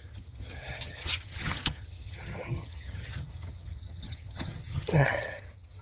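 Hand rustling and scraping through dry conifer needles, twigs and forest duff to uncover a buried pine mushroom, with crackling and several sharp twig snaps between about a half and one and a half seconds in.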